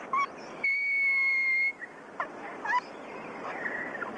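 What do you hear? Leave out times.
High-pitched human screaming: long held cries that bend and waver in pitch, breaking off and starting again, over a steady background hiss.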